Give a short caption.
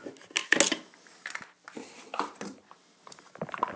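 Office chair casters being worked out of and into the plastic star base with hands and a screwdriver: irregular plastic clicks, knocks and scrapes, with a few sharper snaps.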